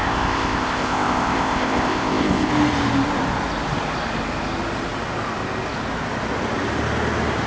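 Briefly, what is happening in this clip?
Steady rumble and hiss of road traffic, with a low hum that fits the idling car waiting at the closed barrier.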